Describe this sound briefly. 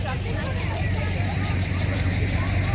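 Fire truck engine running with a low, steady rumble that grows slightly louder as it draws close, with crowd chatter around it.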